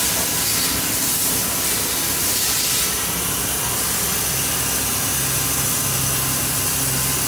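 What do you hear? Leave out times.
Miyano BND-51S2 CNC lathe running a machining cycle.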